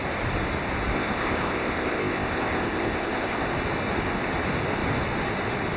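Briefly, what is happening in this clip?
Ocean surf breaking and washing ashore, with wind rumbling on the microphone in gusts.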